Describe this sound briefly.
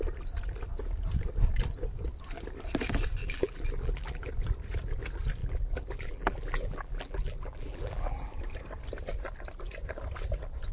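Dog lapping water from a bowl in a quick, uneven run of wet clicks and splashes, with wind rumbling on the microphone.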